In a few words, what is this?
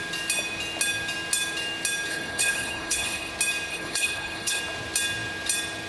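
crossing bell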